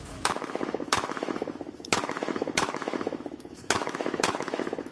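Semi-automatic pistol firing, six sharp shots over about four seconds at an uneven pace, each report trailing off.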